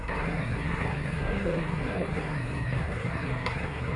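A steady low hum, with faint distant voices rising and falling over it in the middle.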